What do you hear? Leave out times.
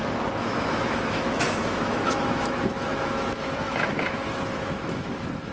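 Steady hum of dockside machinery.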